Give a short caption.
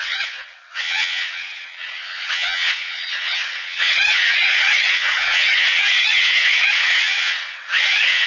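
Gang-gang cockatoo calls.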